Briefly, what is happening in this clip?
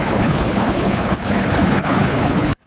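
Steady rush of city street traffic.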